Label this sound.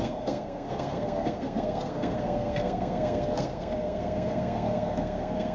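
tractor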